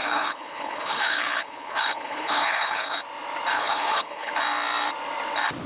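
Disc sander grinding the edge of a clear plastic side plate laminated to hickory. The workpiece is pressed to the spinning disc and eased off about six times, a rasping grind over the sander's steady whine. It stops suddenly near the end.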